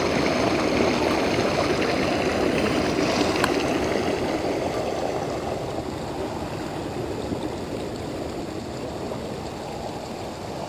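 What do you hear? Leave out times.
Shallow rocky-bottomed creek running over stones.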